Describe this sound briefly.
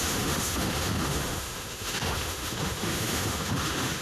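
Sleeping bag and bivy bag fabric rustling and shuffling as a person sits up and moves about inside them, with irregular rustles and soft knocks.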